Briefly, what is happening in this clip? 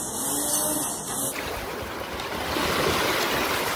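Small waves breaking and washing over shallow water at the shoreline as a steady surging hiss, with wind rumbling on the microphone.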